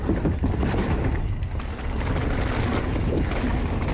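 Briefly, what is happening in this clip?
Mountain bike descending a rough dirt and rock trail: wind rushing over the camera's microphone, tyres rolling over the dirt, and the bike rattling and knocking over bumps.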